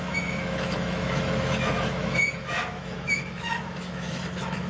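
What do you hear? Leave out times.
Excavator-mounted wick drain rig's engine and hydraulic drive running.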